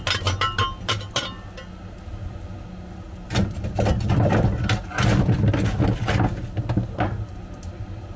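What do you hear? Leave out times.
Steam locomotive being fired by hand: a metal shovel scrapes up coal and clanks against the firehole as lumps are tipped into the firebox.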